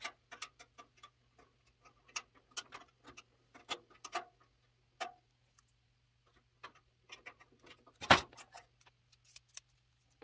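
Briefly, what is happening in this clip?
Hand tools working on a tin metal dollhouse: pliers and scissors click, tap and scrape against the sheet-metal roof and gable. The handling comes in scattered small clicks.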